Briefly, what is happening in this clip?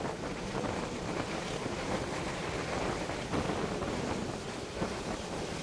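Passenger train running at speed, heard from the open vestibule between carriages: a constant rumble with irregular knocks and rattles from the wheels and running gear, and wind buffeting the microphone.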